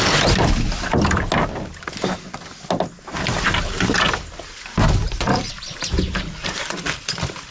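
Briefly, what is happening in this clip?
Canoe being unloaded and lifted out of the water: a run of irregular hollow knocks and scrapes against the hull.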